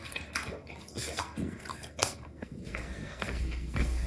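A dog lapping water from a slow-drinking float bowl, nosing down its floating plate: quick, irregular wet laps and clicks. A low hum comes in near the end.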